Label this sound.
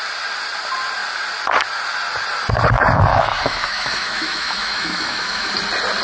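running water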